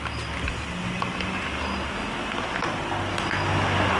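Scattered light clicks and taps from a Yamaha XSR900 speedometer unit and its wiring being handled and fitted onto a dash bracket, about half a dozen, the sharpest near the end, over a steady low hum.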